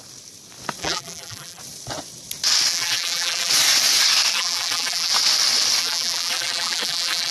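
Chicken curry sizzling in an iron kadhai over a wood fire, a ladle stirring through it, starting about two and a half seconds in as a steady hiss. Before it come a few short sharp knocks.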